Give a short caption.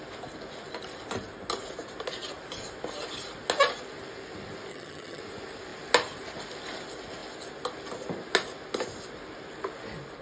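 A metal spoon stirring a sauce in a stainless steel frying pan, with many irregular clinks and scrapes against the pan.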